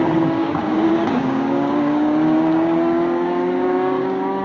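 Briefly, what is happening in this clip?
GT race car engines, among them a Ferrari 488, accelerating hard on a wet circuit, the pitch climbing and dropping sharply at each upshift.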